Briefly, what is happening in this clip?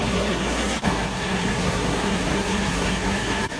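Fire engine running with its pump engaged.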